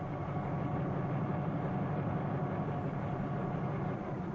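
A Bell 47 helicopter's piston engine and rotor running on the ground, making a steady drone.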